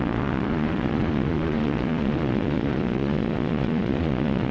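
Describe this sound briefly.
Steady, even rush of engine and wind noise from a light propeller airplane in flight.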